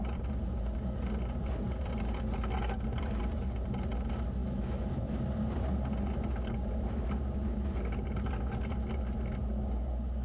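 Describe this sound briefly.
Vehicle engine running at a steady speed while driving on a sandy, stony off-road track, with tyre rumble and scattered small knocks from stones and bumps.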